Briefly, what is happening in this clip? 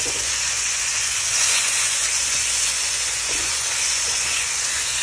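Chopped vegetables sizzling in oil in a frying pan, stirred with a spatula.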